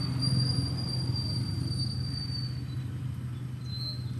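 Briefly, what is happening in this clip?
Motorcycle engines running along a road.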